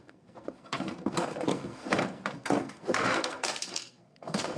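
Hard plastic knocking, rattling and scraping as an air purifier's cover and HEPA filter are handled, with a longer rustling scrape about three seconds in.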